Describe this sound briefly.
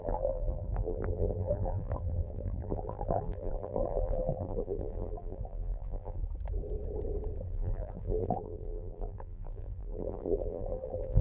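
Muffled underwater sound picked up by a camera held below the surface: swishing, gurgling water movement that swells and fades, with scattered sharp clicks.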